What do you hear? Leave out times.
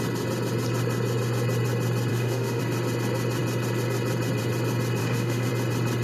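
JFJ Easy Pro disc repair machine running a resurfacing cycle, its motor spinning the disc with a steady low hum over a rushing noise.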